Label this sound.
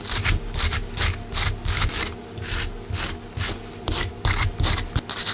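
scrubbing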